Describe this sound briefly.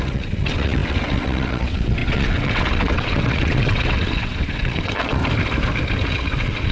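Wind buffeting the microphone and mountain bike tyres rolling over a dirt and gravel trail on a fast descent, with occasional knocks and rattles from the bike over bumps.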